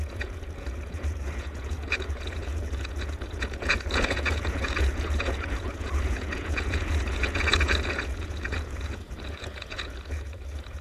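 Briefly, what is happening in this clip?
Mountain bike rolling over a dirt singletrack, its tyres crunching and the bike rattling with sharp knocks over bumps. Under it, a steady low rumble of wind and vibration on the bike-mounted camera's microphone.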